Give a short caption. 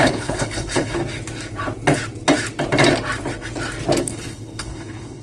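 Spatula scraping and knocking around an empty non-stick frying pan, clearing leftover bits of fried egg, in a run of short scrapes and taps.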